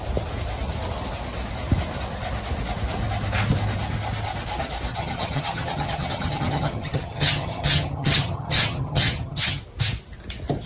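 A soft drawing stick scribbling on paper, faint. Partway through it goes into a quick, even run of back-and-forth strokes, about three a second, for a couple of seconds.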